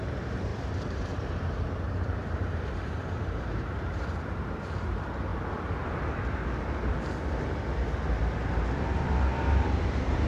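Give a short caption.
Passenger coaches of an express train rolling slowly past on the track, a steady low rumble.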